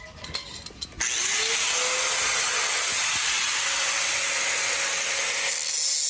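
Handheld angle grinder switched on about a second in, its motor whine rising as it spins up, then running steadily as the disc cuts off a small piece. A few handling clicks come before it starts.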